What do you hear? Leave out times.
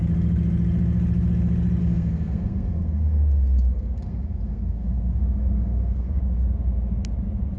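Truck cab noise while driving.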